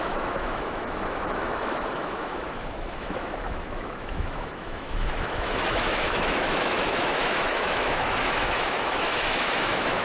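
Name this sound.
ocean waves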